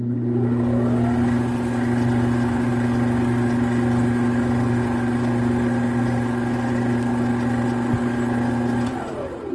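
7x12 mini lathe's motor and gear train spinning up with a rising whine, running at a steady hum while the tool cuts the white plastic stock in the ER32 collet chuck, then switched off and winding down near the end.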